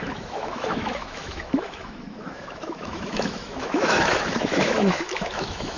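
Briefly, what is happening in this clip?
Shallow river water rushing around a wading angler, with close rustling and handling noise as a hooked king salmon is played on a bent fly rod.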